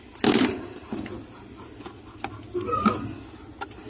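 A single brief knock or clatter about half a second in, then faint scattered ticks over low room sound.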